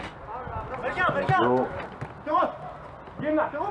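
A man's voice calling out in short phrases, three times, over the background of an outdoor five-a-side-style pitch.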